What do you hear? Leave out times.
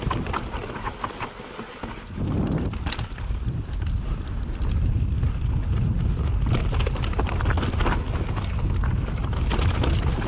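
Mountain bike riding over a rough stone-paved trail: the tyres and frame rattle and clatter over the stones, with wind buffeting the camera microphone in a low rumble that rises and falls with speed.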